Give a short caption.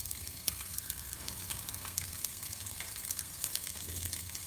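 Sliced onions sizzling in hot ghee in a pressure cooker, with a wooden spoon stirring and scraping the pot and making scattered sharp clicks.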